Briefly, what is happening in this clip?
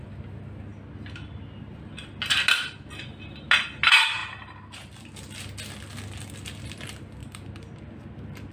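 Adjustable metal microwave wall-mount brackets clinking and clanking as they are handled, unfolded and set down on a tiled floor.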